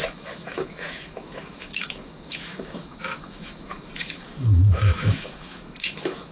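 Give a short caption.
Someone eating with their fingers from a metal plate: soft clicks and scrapes on the plate and chewing, over a steady high chirring of crickets.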